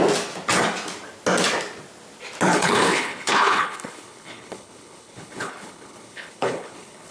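Rough play between a corgi puppy and a person on a hardwood floor: a run of loud thumps and scuffles, about five in the first four seconds, then only a few faint knocks.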